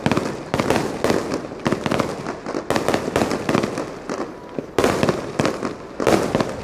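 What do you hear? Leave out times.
Fireworks display.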